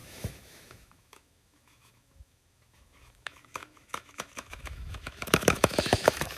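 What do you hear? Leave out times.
Stiff paper of a paper dragon puppet rustling and crinkling as it is handled.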